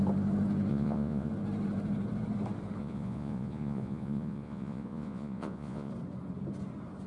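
Diesel engine of a dump truck loaded with rock, running steadily under load as it drives away, slowly fading. A brief click about five and a half seconds in.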